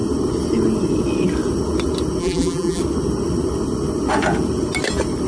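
Canister-top propane camp burner running with a steady hiss under a pot of water heating up. In the last two seconds or so, a handful of sharp metal clinks as a stainless mug and coffee press are handled.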